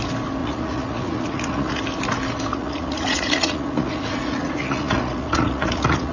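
Wooden spoon stirring milk in a stainless steel pot, with light clicks and scrapes of the spoon against the pot and liquid sounds of milk pouring back from the spoon about three seconds in. A steady low hum runs underneath.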